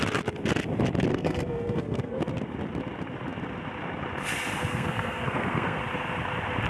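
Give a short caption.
Tour bus driving along a mountain road, its engine and road noise heard from inside the cabin.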